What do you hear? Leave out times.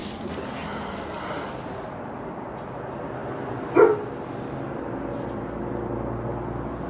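A dog barking.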